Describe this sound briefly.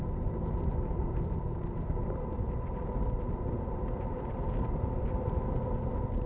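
Steady wind rush and tyre rumble on a bike-mounted action camera's microphone as a road bike rolls along at speed.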